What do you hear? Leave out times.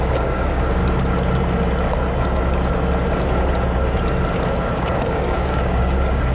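A fishing boat's engine running steadily, a low, even drone with a constant tone over it.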